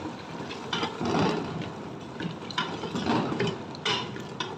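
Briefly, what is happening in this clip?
Wooden spatula stirring mutton and chopped tomatoes as they fry in a pressure-cooker pot, scraping along the pan with several sharp knocks against the metal.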